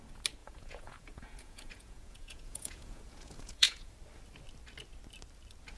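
Small scattered clicks and scrapes of a screwdriver tip and fingers working at the plastic housing of an HO scale model locomotive's motor, prying out a brush spring and carbon brush, with one sharper click a little under four seconds in.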